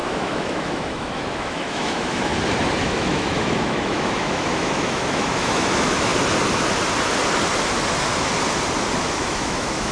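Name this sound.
surf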